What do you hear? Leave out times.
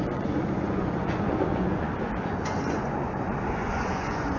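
Toronto CLRV streetcar rolling through the depot yard, a steady whine over the rumble of its wheels on the rails.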